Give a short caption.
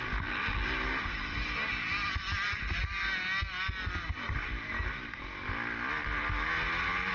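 Motocross bike engine under hard acceleration, heard on board: the revs climb, drop back at each gear change or corner, and climb again, over and over.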